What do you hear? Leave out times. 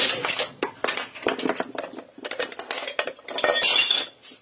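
Metal tools and motorcycle engine parts clinking and knocking against each other in a quick run of sharp strikes, several with a short high ring.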